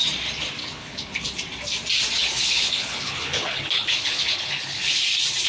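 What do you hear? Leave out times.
Stuffed tofu deep-frying in a wok of hot oil: a steady sizzle with scattered crackling pops that swells several times as the pieces are turned and lifted out. The tofu is still full of water, which makes the oil sizzle hard.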